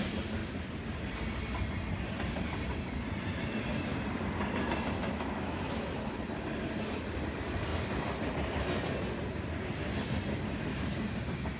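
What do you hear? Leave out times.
A long CSX mixed freight train's cars rolling past steadily: a continuous rumble of wheels on rail with clickety-clack over the rail joints.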